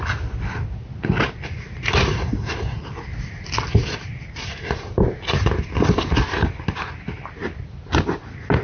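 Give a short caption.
Scored polypropylene sheet being bent along its score lines and pinched into creases by hand: irregular crackles and clicks as the plastic flexes and folds.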